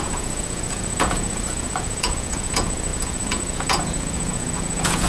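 Light, irregular clicks and taps of small plastic cable connectors being handled and seated on a desktop motherboard's headers, about one a second, over a steady faint high-pitched whine.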